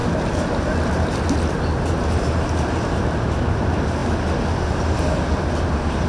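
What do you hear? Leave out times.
Motorboat engines running with a steady low hum, over water wash and wind noise on the microphone.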